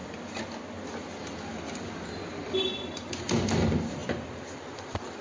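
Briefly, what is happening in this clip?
Aluminium-framed sliding window moved by hand: a short squeak.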